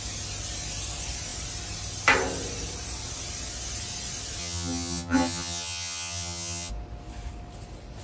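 Aerosol can of Pam canola cooking spray hissing steadily as it coats the inside of an offset smoker for seasoning, with two sharp knocks along the way; the spray stops about six and a half seconds in.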